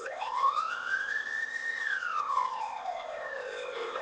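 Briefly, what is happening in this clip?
Police car siren wailing.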